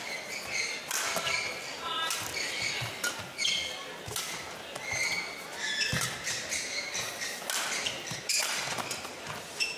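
Badminton rally: racket strings strike the shuttlecock in sharp cracks about every second, between them short high squeaks of players' shoes on the court floor, over a steady crowd murmur.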